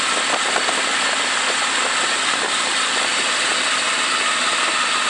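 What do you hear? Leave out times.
Harley-Davidson motorcycle cruising at a steady speed: engine and road noise mixed with a steady wind rush over the handlebar-mounted microphone, with a faint steady whine running through it.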